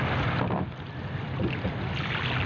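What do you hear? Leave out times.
Motorized outrigger fishing boat under way: its engine runs steadily under the rush of water and wind on the microphone.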